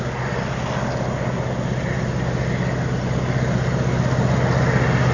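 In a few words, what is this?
train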